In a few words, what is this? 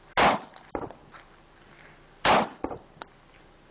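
pistol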